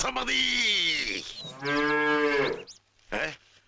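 Cow-like mooing: one long call falling in pitch, then a second call held steady, with a short sound just after.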